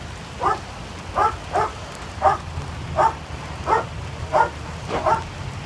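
Police dog barking repeatedly, about a dozen short barks at one to two a second, over a steady low hum.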